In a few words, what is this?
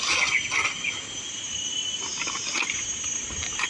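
insects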